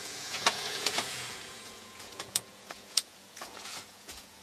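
Vinyl motorcycle seat cover being handled and worked by hand, a rustling of the material with several sharp clicks from hand tools such as pliers.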